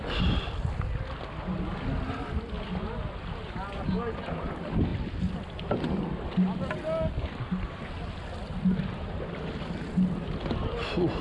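A dragon-boat crew paddling at racing pace: paddles splashing and water rushing along the hull, with a rhythmic low beat a little faster than once half a second in time with the strokes. Wind buffets the microphone, and there are brief shouts from the crew.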